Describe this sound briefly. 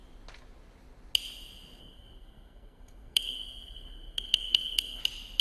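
Chinese opera percussion.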